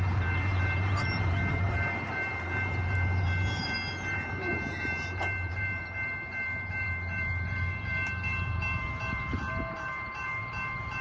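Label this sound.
train horn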